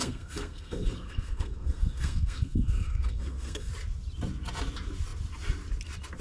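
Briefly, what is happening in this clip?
Irregular knocks, clunks and rubbing as a tractor's metal dash panel is handled and worked into place on the steering column.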